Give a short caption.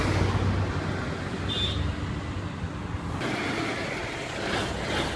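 Diesel engine of a cabover semi-truck tractor running as it pulls past.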